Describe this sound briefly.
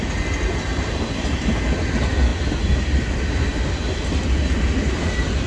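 Freight train of tank cars and covered hopper cars rolling past, a steady rumble with wheels clattering over the rail joints and a faint high ringing tone over it.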